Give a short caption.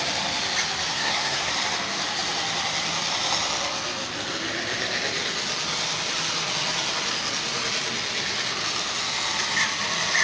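Model diesel train running on its track.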